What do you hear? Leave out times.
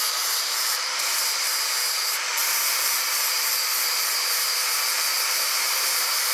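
Angle grinder with a flap disc sanding the edges and pole of a steel axe head cut from a forklift tine.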